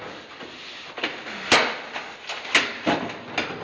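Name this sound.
door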